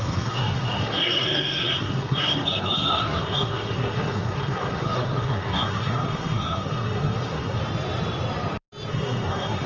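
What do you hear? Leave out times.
Dense street hubbub of a packed crowd and slow traffic, with many voices at once.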